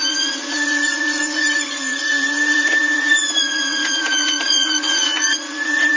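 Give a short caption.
Electric power tool motor running steadily: a constant low hum under a higher whine that wavers slightly in pitch.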